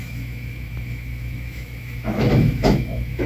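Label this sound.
knock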